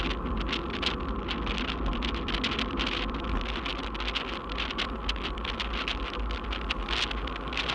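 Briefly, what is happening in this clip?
Bicycle riding along a paved road, heard from a camera on the bike: a steady wind rumble with a dense, rapid rattle and buzz from the bike over the road surface.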